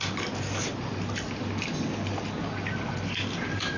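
Eating by hand from steel plates: a few faint, scattered wet clicks and smacks of chewing and of fingers mixing rice and curry, over a low steady hum.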